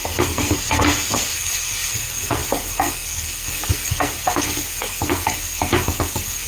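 Wooden spatula stirring and scraping food around a frying pan in irregular strokes, over a steady sizzle of onions frying in olive oil.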